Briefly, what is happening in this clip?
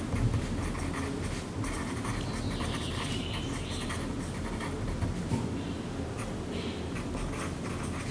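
Pen writing on paper: a faint scratching.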